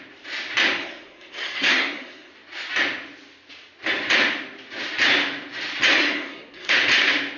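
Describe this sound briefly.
Bread dough being kneaded by hand on a stainless steel table.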